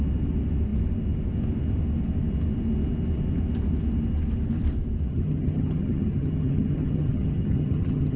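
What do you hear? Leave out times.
Cabin noise of a BAe 146-family regional jet taxiing.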